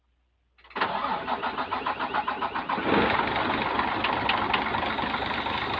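Isuzu 6WG1 inline-six diesel started about half a second in: it cranks with a fast pulsing rhythm, catches around two and a half seconds in, and runs steadily. The valve cover is off, so the rocker gear runs open. This is the test start after all six injector washers were replaced to cure smoke venting from inside the engine.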